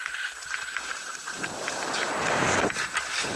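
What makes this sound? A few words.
snow sliding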